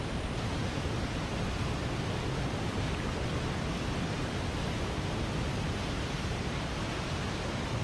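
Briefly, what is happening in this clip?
Steady, loud rushing of a waterfall and rapids on a river swollen with snowmelt, the water pouring and foaming over granite ledges.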